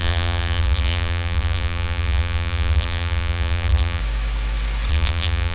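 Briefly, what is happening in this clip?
Computer mouse clicking.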